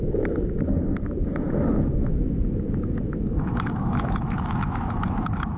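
Lipless crankbait rattling underwater, its irregular sharp clicks heard through a loud low rumble of water noise.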